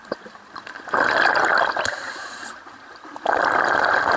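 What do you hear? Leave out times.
Scuba diver breathing through a regulator underwater.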